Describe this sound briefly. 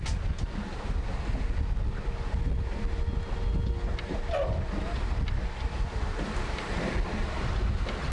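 Wind rumbling on the microphone over water lapping and churning around a pedal boat as it is pedalled across a lake.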